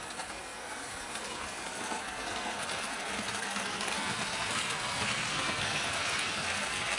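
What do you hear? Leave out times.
Hornby model HST train running along model railway track.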